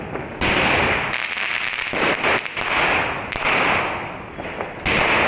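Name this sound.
firework cake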